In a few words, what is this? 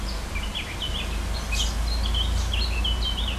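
songbird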